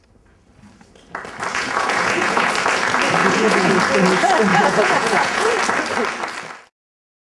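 Audience applause breaks out about a second in, with voices calling out from the crowd, and cuts off abruptly near the end.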